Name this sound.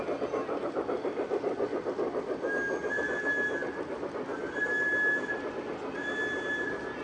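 model train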